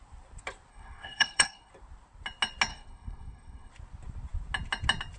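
Sharp metallic clinks in a few quick clusters as a brake pad's steel backing plate and clips are worked into the caliper bracket of a car's disc brake.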